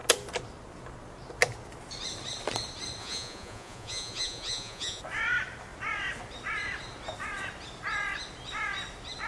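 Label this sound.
crow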